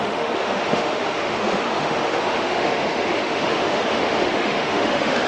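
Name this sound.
river rapids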